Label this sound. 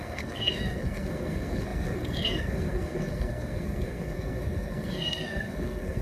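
kitten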